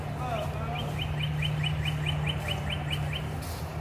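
A bird giving a rapid run of about a dozen short, high chirps, around five a second, over a steady low hum.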